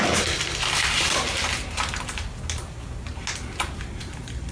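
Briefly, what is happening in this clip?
Light crinkling and clicking handling sounds, close by, in two spells.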